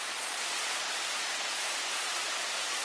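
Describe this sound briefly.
Whitewater river rapids rushing steadily over boulders, an even, unbroken wash of water noise.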